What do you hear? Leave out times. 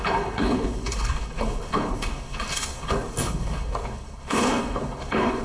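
Hand socket wrench with a 5 mm socket working a small hex screw out of a washing machine's timer, in its plastic control panel: irregular clicks and light knocks of metal tool on screw and plastic.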